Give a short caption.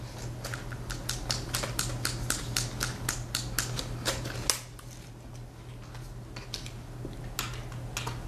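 Hair stacker being tapped on a desk to even up the tips of a bunch of elk hair: one knock.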